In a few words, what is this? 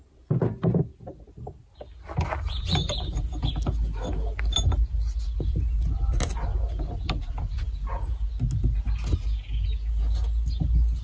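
tapping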